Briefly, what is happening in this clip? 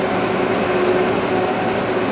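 A John Deere combine running steadily while harvesting wheat, heard from inside the cab: a constant engine and machinery drone with a steady whining tone.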